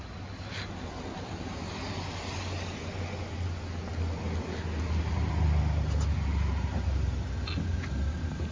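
Low engine rumble of a Kia Soul in a parking space on a wet street, swelling for a couple of seconds in the middle, then a few sharp clicks near the end as its doors are opened.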